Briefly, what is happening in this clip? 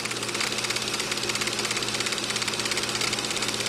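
Film projector running steadily: a continuous mechanical whir and fast clatter over a low hum.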